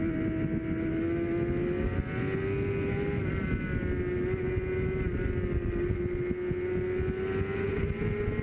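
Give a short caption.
Sport motorcycle engine running hard at track speed, heard onboard with heavy wind rush. The engine pitch rises and falls gently with the throttle.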